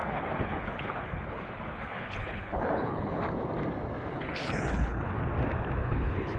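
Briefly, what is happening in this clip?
Whitewater rushing and spraying over a stand-up paddleboard's nose-mounted camera as the board rides a breaking wave, with wind buffeting the microphone. It makes a loud, continuous rushing hiss over a deep rumble.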